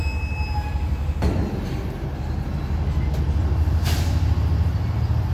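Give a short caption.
Container freight train's flat wagons rolling past close by: a continuous low rumble of wheels on rail.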